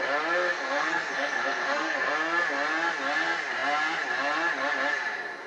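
Two-stroke chainsaw running at high speed, its pitch rising and falling about three times a second, then dropping in level and easing off near the end.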